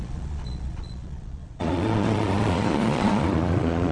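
A faint low hum, then about two seconds in a sudden switch to a louder, steady rushing background noise with a low hum under it.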